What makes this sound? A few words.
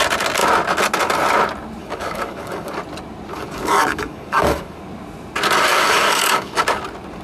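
plastic packaging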